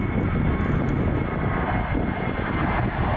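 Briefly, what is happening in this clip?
Twin CFM56 turbofans of a Boeing 737 at takeoff thrust: a continuous jet rumble and roar as the airliner lifts off and climbs out.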